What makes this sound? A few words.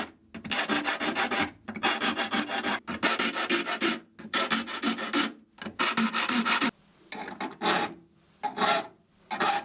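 saw file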